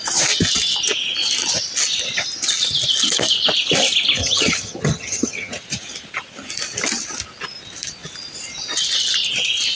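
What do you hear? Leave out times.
Footsteps crunching and crackling on dry leaf litter and twigs along a forest path, with scattered sharp snaps.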